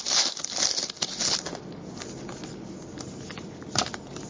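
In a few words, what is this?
foil wrapper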